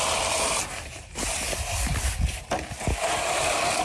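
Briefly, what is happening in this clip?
Hand-worked scraping and rubbing in irregular bursts, with a few sharp knocks.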